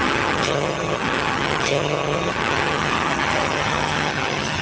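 1981 UAZ 452's 2.5-litre petrol four-cylinder engine, fed by a newly fitted SU carburettor, revved by hand in about four quick blips, each a short rise in pitch, some ending in a sharp click, then settling to a steady idle about three seconds in. The owner reckons it is probably not getting enough fuel and needs a richer SU needle.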